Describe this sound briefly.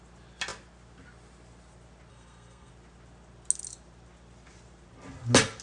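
A few sharp clicks and knocks of small model parts and a screwdriver being handled and set down on a hard work surface.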